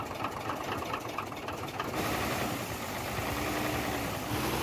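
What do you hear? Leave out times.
Hino J08C inline-six diesel engine running at idle with a knock, which the mechanic traces to cylinders one and two after the engine overheated.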